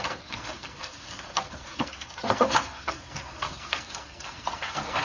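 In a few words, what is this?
rooster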